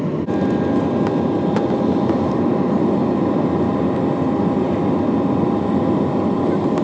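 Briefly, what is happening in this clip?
Jet airliner cabin noise heard at a window seat over the wing: the steady rush of the turbofan engines and airflow, with a faint steady whine on top.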